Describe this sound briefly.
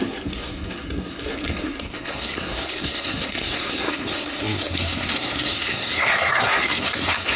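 Water running in a kitchen sink, with many short clicks and knocks and a steady low hum underneath.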